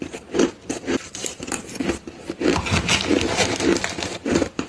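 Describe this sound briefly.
Crushed ice being chewed close to the microphone, a dense run of rapid crunches.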